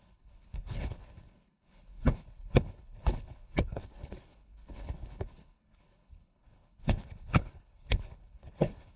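Irregular sharp knocks and thuds, some in quick twos and threes, from a carrion crow pecking and moving about inside a tent. It falls quiet near the end.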